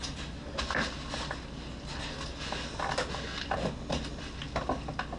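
A single sharp click about half a second in, then scattered light rustles and scrapes as a padded paper mailer envelope is handled and slit open with a pocket knife.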